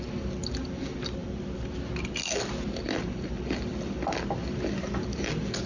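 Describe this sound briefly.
A person chewing crisp food close to the microphone.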